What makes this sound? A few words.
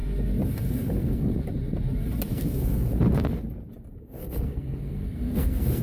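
vehicle engine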